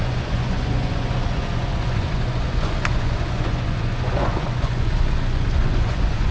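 Pickup truck driving slowly, its engine and tyres making a steady low rumble.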